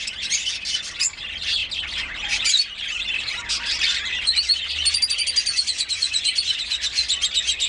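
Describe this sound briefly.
Rosy-faced lovebirds chattering in a rapid stream of high, squeaky chirps.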